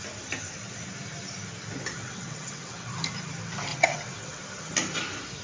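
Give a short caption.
Near quiet, broken by about seven light, sharp clicks and taps at uneven intervals.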